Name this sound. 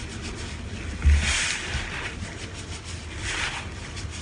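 powder mixing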